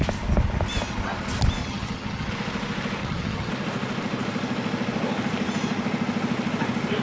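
Engine running steadily with an even, rapid pulse. There are a few sharp knocks in the first two seconds.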